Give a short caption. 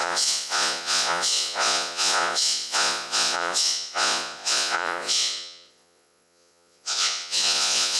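Drumsticks striking tabletops in a four-player percussion ensemble, a rhythmic pattern of sharp taps.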